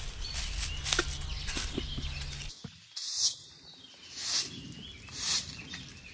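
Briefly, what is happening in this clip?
Plastic cling film crinkling as it is smoothed over a steel bowl.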